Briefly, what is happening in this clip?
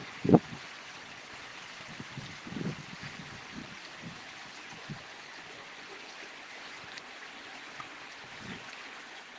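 Muddy stream rushing over a shallow stony riffle: a steady hiss of running water.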